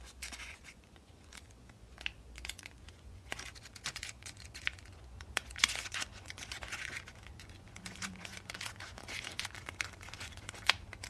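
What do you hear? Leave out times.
Sheet of kami origami paper crinkling and rustling under the fingers as the flaps of a folded cube are worked into their pockets, with many small crisp ticks from the paper's folds and edges.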